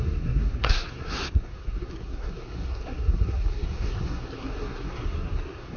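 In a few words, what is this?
wind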